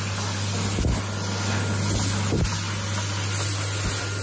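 Dyson Airblade V hand dryer blowing with hands under it: a steady rush of air over a low hum. Two brief low thuds come about one second and two and a half seconds in.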